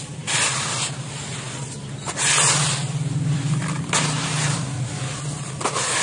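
Handfuls of grey sand being lifted, crushed and dropped back into a plastic tub: four rustling, hissing swishes of falling, crumbling sand, one every second and a half or so, over a low steady hum.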